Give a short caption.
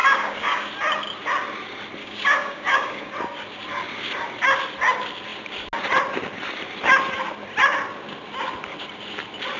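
Belgian Shepherd Tervuren rescue dog barking and yipping in quick repeated runs as it digs into a snow mound.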